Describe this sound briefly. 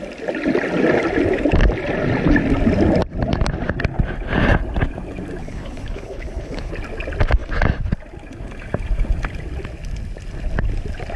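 Water gurgling and sloshing around a GoPro camera held underwater, heard through its waterproof housing, with sharp knocks and clicks at irregular moments.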